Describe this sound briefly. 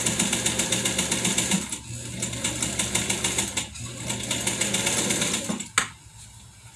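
A 1957 Atlas straight-stitch sewing machine running fast, stitching in several runs with short pauses between them.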